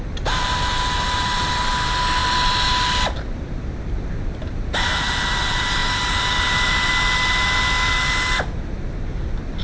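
Power ratchet spinning a bolt, run twice for about three seconds each time: a steady whine over a hiss that starts and stops abruptly.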